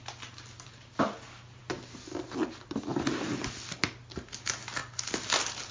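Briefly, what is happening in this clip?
Plastic shrink-wrap on a MacBook Pro box being pierced with a pen and torn off: crinkling and tearing plastic with scattered sharp clicks.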